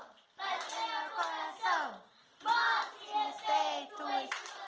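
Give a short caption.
A group of children singing together in phrases while clapping their hands in a body-percussion rhythm, with short breaks between phrases.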